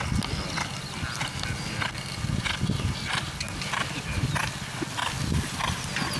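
Horse cantering on turf: its strides sound as a steady rhythm of beats, about one and a half a second.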